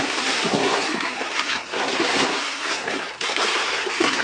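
Water splashing and sloshing, with a couple of sharper splashes, as a redfish thrashes while it is put on a stringer.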